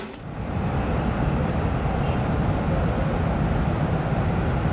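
Steady low rumbling outdoor background noise with no distinct events, fading in over the first second.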